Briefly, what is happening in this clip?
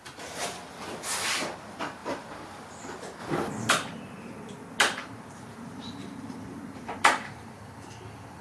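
Steel infill-plane parts, a side plate and small dovetailed pieces, handled and set against one another on a wooden workbench.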